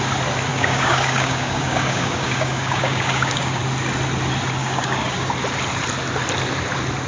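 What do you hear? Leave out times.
Vehicle wading through floodwater: a steady rush and slosh of water, with a steady low hum underneath.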